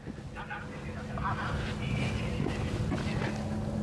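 A recorded voice announcement from a PASS Medientechnik Streethailer loudspeaker, heard faintly from about 200 m away across open fields, yet still clear and distinct. A steady low hum and two short knocks lie underneath.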